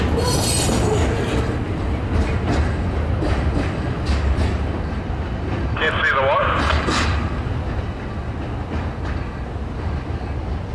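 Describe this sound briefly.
Tail end of a freight train rolling past, its wheels on the rails making a steady low rumble that fades as the train moves away.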